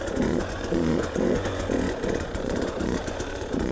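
Two-stroke engine of a KTM 300 EXC TPI enduro bike blipped in short throttle bursts, about two a second, its pitch rising and falling with each blip.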